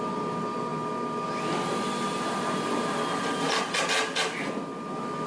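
Steady workshop hum with two fixed tones, and about four seconds in a quick run of four sharp knocks from carpenters fitting wooden slats into the roof frame of the pod.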